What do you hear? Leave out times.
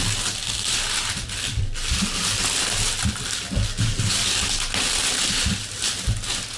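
Cardboard box and its packing being handled and opened.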